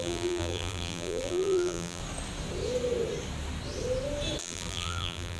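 A pigeon cooing repeatedly in low, rounded calls about once a second, with a few faint higher bird chirps. About four and a half seconds in there is one sharp knock of metal kitchenware as rice is tipped from a steel plate into the aluminium pot.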